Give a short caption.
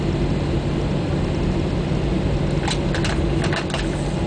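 Airbus A320 cabin noise while taxiing: a steady hum and rumble of the engines at low power.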